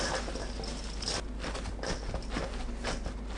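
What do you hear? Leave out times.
Hands tossing and mixing julienned eggplant strips with salt in a stainless steel bowl: moist rustling and light squishing, with a few louder irregular rustles as handfuls are lifted and dropped.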